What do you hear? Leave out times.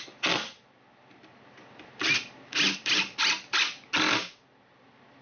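Cordless drill run against a pine board in short trigger bursts: three quick groups of about four to six pulses each, separated by short pauses.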